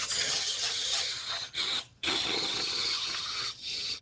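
Steady hissing, as of a lit bomb fuse, in two long stretches with a short break about two seconds in.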